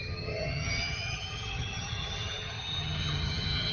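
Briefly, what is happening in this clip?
Pratt & Whitney Canada PT6A-66B turboprop engine of a Piaggio P180 Avanti II starting up.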